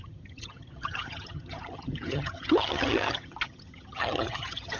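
Water sloshing and splashing in irregular swishes, with dull low thuds.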